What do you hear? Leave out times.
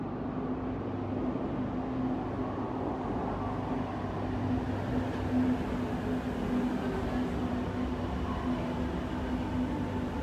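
Madrid Metro 2000-series train moving along an underground station platform: a steady rumble of wheels and motors echoing in the station.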